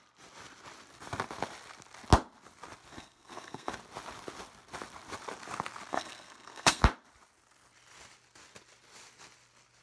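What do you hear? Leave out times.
Thin plastic film crinkling and crumpling in the hands.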